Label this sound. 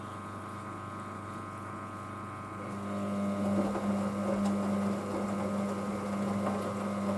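washing machine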